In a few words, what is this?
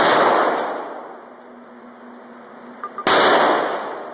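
handgun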